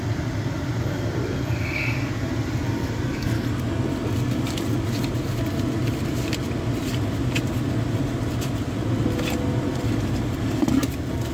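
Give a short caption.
Steady low hum of a car heard from inside the cabin, with the engine and air conditioning running.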